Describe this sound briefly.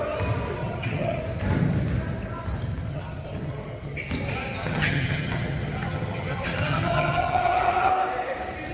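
Basketball bouncing on an indoor court during live play, with players' and spectators' shouts and calls echoing around a large gym.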